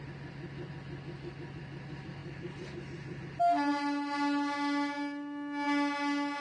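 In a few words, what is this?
train horn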